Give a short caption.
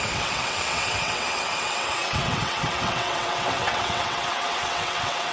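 Benchtop table saw running.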